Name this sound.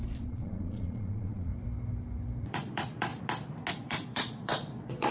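power tool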